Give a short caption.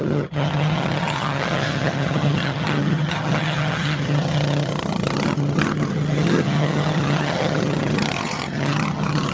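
Sport quad ATV engines racing, revving up and down as riders accelerate and back off over a dirt and mud course. The sound breaks off and changes abruptly several times.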